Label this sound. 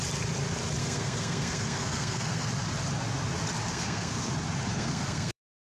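engine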